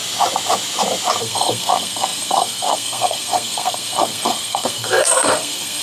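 Screwdriver turning a 3D printer's bed-levelling screw, a steady series of short squeaky clicks about three a second, as the screw is backed out to swap the bed springs for spacers. About five seconds in, a brief louder clatter as the tool comes away.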